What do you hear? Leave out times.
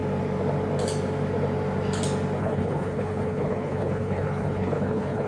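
Four faint mouse clicks, spread out, over a steady hum with a held tone from the running desktop computer.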